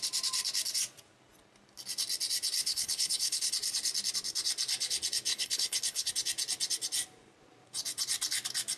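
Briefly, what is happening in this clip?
Close-up sanding of a small die-cast toy car body and its putty widebody flares with a small sanding sponge.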